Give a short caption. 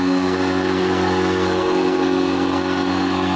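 Harbor Freight dual-action polisher running continuously with a four-inch foam pad, compounding scratches out of a coated car fender.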